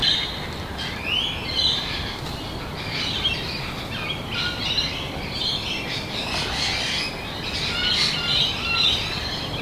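Outdoor birdsong: a scattered run of short chirps and quick rising calls that keeps going. A single sharp click comes just after the start.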